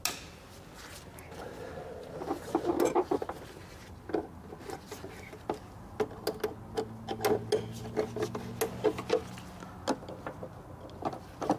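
Irregular sharp clicks and knocks of hand tools against metal and plastic parts in a diesel engine bay, one sharp click about half a second in and busier clusters later. A faint low hum runs through the middle stretch.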